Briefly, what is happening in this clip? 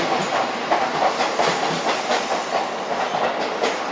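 Electric commuter train rolling slowly past, its wheels clacking in an uneven rhythm over rail joints and points.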